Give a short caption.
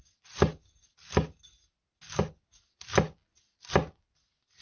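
A cleaver slicing a rolled bundle of green leaves into thin ribbons on a wooden cutting board.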